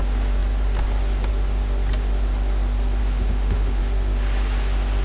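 A few sparse clicks from a computer mouse and keyboard, over a steady low electrical hum.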